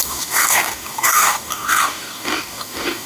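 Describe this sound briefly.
Close-miked eating of a crunchy rolled tortilla snack (Takis).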